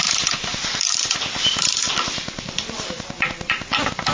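Hand ratchet clicking in several short runs of rapid clicks as Torx bolts are run down snug into a BMW N54 engine's vacuum pump, with a few fainter clicks near the end.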